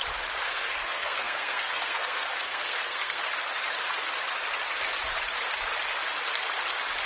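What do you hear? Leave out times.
Steady rush of running water from a small stream pouring over a low cascade.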